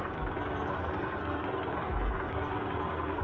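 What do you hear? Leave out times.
An engine running steadily at idle, with a few brief low thumps.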